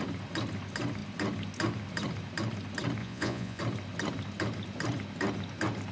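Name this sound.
lathe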